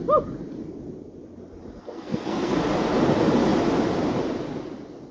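Small waves washing onto a sandy beach, the surge swelling and fading about every four seconds. A brief pitched chirp sounds less than half a second in.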